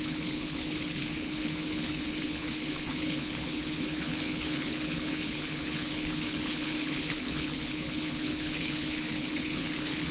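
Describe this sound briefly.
Mackerel frying in bubbling hot oil in a pan, with a steady sizzle.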